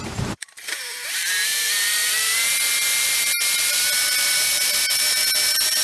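Heavy truck's diesel engine running while its air compressor builds brake pressure toward governor cutout, played back at 16x speed so it comes out as a high, steady whine. It starts about a second in, and its tones slowly climb in pitch.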